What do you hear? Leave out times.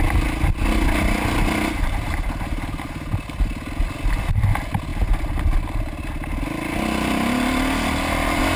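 Off-road motorcycle engine revving up and down with the throttle as it rides a rough dirt trail, with frequent sharp clattering knocks from the bike over bumps and ruts.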